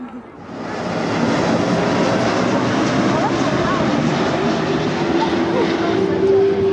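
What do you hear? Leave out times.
An airplane passing low overhead.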